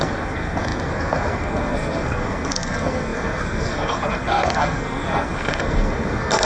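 Padel rally: a ball struck by padel rackets, a few sharp hits one to three seconds apart, the loudest about six and a half seconds in. Under them is steady outdoor crowd background with some voices.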